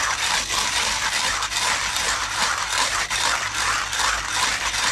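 Manual burr coffee grinder grinding light-roast coffee beans on an espresso setting, a steady, dense grinding noise as the handle is cranked. The fine setting with this burr geometry makes it a harder grind that needs more force.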